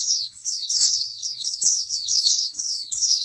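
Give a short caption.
A flock of white-eyes (pleci) in an aviary chattering and singing all at once.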